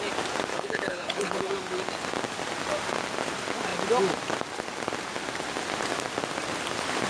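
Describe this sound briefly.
Steady rain falling, with many small drop impacts ticking through it.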